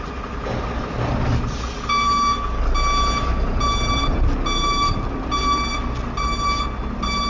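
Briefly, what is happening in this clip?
Tow truck reversing.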